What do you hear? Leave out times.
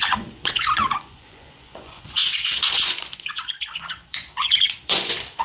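Budgerigar chattering and chirping in short, high, squeaky warbled bursts with brief pauses between them.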